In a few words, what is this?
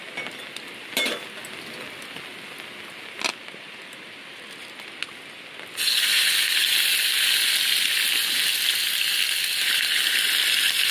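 frying pork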